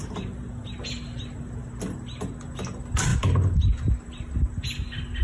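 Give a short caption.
Small birds chirping repeatedly in short calls.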